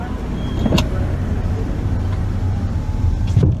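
Car idling with a steady low hum while the driver's power window rolls up, ending in a sharp thump as the glass closes near the end. A single click comes about a second in.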